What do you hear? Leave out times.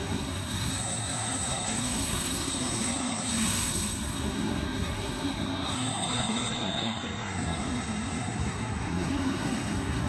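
Freight train of empty intermodal well cars rolling past: a steady rumble of wheels on rail, with short high-pitched wheel squeals that come and go at several pitches.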